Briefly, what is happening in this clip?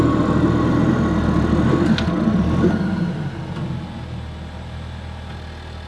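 Ford Focus RS's 2.3-litre turbocharged four-cylinder engine running at low speed as the car creeps up onto drive-on ramps. It grows louder under the load of the climb.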